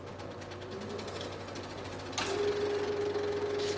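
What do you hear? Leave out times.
35 mm film projector: a few sharp clicks as it is handled.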